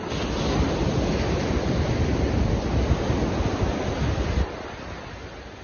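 Ocean surf washing onto a beach, with wind buffeting the microphone. The loud rush lasts about four and a half seconds, then drops off suddenly to a softer wash.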